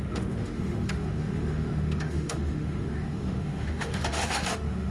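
Tractor engine idling steadily, with sharp metallic clinks now and then and a quick run of them about four and a half seconds in.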